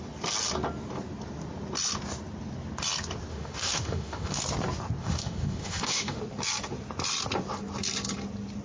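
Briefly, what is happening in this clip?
Hand ratchet with a socket tightening bolts.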